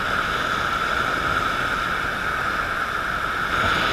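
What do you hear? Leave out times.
Small waves breaking and washing up a sandy beach.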